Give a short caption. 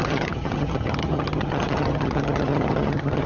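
Heavy wind buffeting the microphone on a bass boat running fast across open water. Under it, the steady run of the boat's Mercury OptiMax Pro XS two-stroke outboard and the hull on the chop.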